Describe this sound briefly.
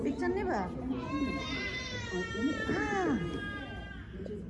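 A young child's high-pitched squealing cries.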